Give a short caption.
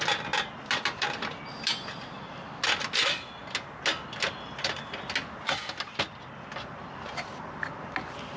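Irregular clicks, knocks and light clatter of camping gear handled on a wooden picnic table while a portable butane stove is set up and its gas canister loaded.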